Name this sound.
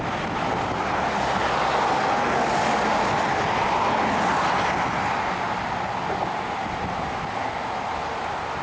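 road traffic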